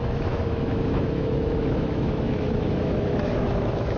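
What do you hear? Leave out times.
An off-road motor vehicle's engine running while riding.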